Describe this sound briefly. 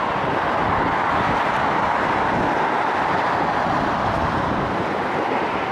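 Airliner jet engines running on the ground: a steady roar.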